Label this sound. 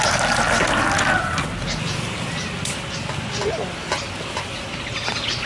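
water splashing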